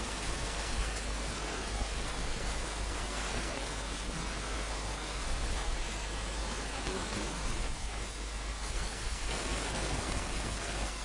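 Steady hiss with a low hum underneath, the recording's background noise.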